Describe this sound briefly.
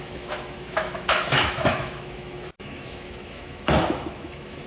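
Parchment paper rubbing and rustling as gloved hands roll a log of cookie dough on a plastic cutting board.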